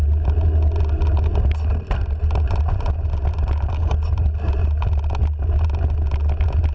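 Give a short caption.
Wind buffeting the handlebar-mounted action-camera microphone as a bike rides a bumpy dirt singletrack, with the bike rattling over the bumps.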